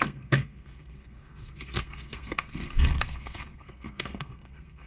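Paper and thin cardboard packaging handled, with scattered crinkles, rustles and light taps as a folded paper instruction leaflet is opened out.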